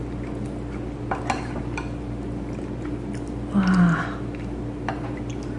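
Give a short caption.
A metal spoon clinks faintly a few times against a ceramic bowl as soup is scooped and eaten, over a steady low hum.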